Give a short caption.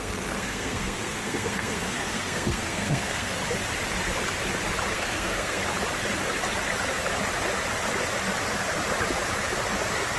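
Shallow creek water rushing over rock ledges.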